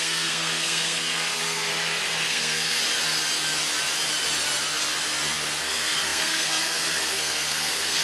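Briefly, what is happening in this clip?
Two-stroke Stihl gas-powered rotary cut-off saw idling.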